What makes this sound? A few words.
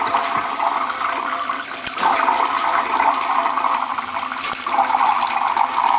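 running water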